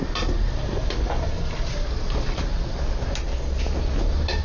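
A long-handled metal ladle clinks against an aluminium stockpot and a stainless steel bowl as pieces of simmered red pork are scooped out of the cooking liquid: a handful of sharp, scattered clinks over a low, steady rumble.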